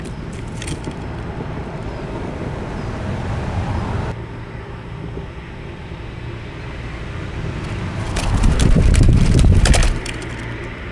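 A young mourning dove's wings beating rapidly close to the microphone for about two seconds, as it flutters up onto its nest perch. Under it runs a steady background hum like distant traffic.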